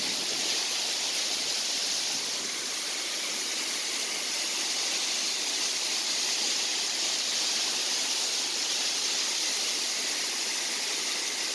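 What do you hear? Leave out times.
Waterfall rushing: a steady, unbroken wash of falling water.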